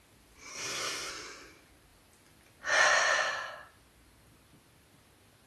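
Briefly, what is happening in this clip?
A woman's breathing: one audible breath.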